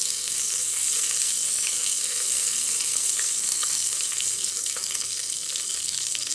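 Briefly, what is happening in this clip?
Whole spices (cinnamon sticks, cloves and cardamom) sizzling in hot oil and ghee in a pressure cooker, a steady hiss with small crackles.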